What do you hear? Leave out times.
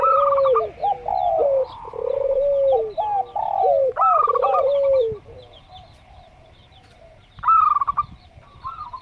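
Spotted doves, zebra doves and collared doves cooing together in overlapping calls.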